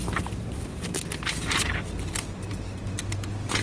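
Pages of a paper service booklet being leafed through by hand: a series of short, crisp rustles and flicks.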